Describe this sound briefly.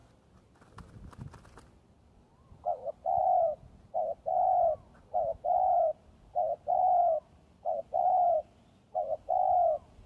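Spotted dove cooing.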